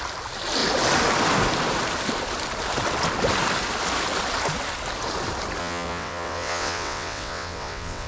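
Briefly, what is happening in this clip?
Sea waves washing and splashing, with wind noise on the microphone.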